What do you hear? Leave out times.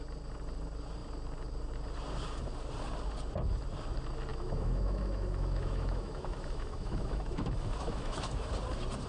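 Low, steady rumble of a car heard from inside the cabin as it drives slowly over wet pavement, with a few sharp knocks along the way.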